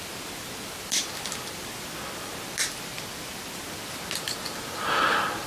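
Two sharp clicks about a second and a half apart, then a few faint ticks: the spring-loaded tools of a Victorinox Tinker Swiss Army knife snapping into place as they are worked.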